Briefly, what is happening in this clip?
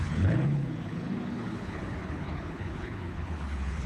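Aston Martin Vanquish's V12 revving as it pulls away.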